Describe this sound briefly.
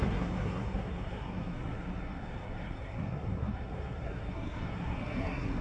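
Steady city street traffic noise, with vehicle engines running and a low wind rumble on the microphone.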